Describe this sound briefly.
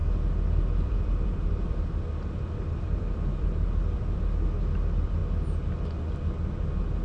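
Steady low rumble with a faint even hiss above it and no distinct events.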